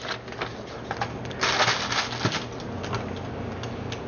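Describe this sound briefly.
Paper and a cardboard envelope being handled: a run of light rustles and taps.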